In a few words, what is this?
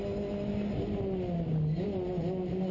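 race car engine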